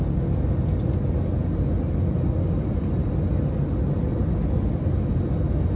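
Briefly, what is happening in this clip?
Steady cabin noise of an Airbus A321neo on approach, heard from a window seat over the wing: a low rumble of the Pratt & Whitney PW1100G geared-turbofan engine and airflow, with a steady mid-pitched hum running under it.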